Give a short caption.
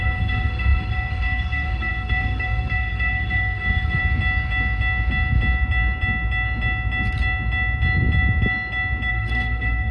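Freight train cars rolling past on the rails with a steady low rumble, and a steady high-pitched squeal held throughout.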